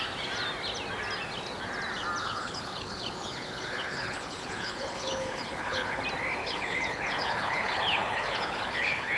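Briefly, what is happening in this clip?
Songbirds chirping and singing, many short calls overlapping throughout, over a steady low background of town noise.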